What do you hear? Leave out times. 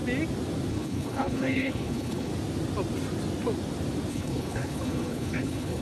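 Steady rushing of a fast, shallow river running over rapids, a constant low rush of water.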